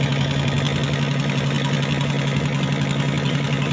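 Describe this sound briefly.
Fishing boat's engine running steadily at constant speed, a low even hum that holds the same pitch and level throughout.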